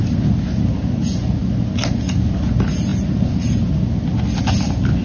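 Small knife cutting into the firm flesh of a large bitter bolete around its stem: a handful of short, faint cutting and scraping strokes over a low steady hum.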